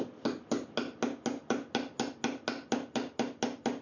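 Japanese genno hammer tapping a metal hammer-in threaded insert into a pilot hole in the end of a wooden board: a steady run of light, evenly spaced strikes, about four a second.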